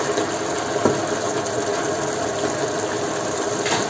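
Sofrito with wine simmering in a wide pan, a steady bubbling sizzle as the wine reduces and its alcohol cooks off, with a light knock about a second in.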